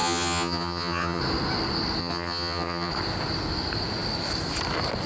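Steady high-pitched insect drone, with a couple of short chirps and a few footsteps on pavement near the end.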